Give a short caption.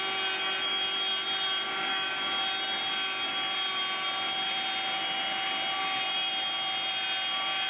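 CNC router spindle running with its bit cutting through a wooden sheet: a steady, many-toned whine over the noise of the cut.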